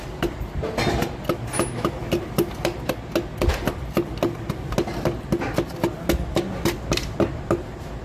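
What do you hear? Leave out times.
A piston being tapped down through a steel ring-compressor sleeve into a cylinder bore of a Hyundai Creta diesel engine block with a wooden handle.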